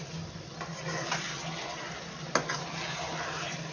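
Metal spoon stirring and scraping through wet, simmering potato and spring-onion curry in a metal kadhai, over a faint sizzle, with one sharp clink of the spoon against the pan about two and a half seconds in.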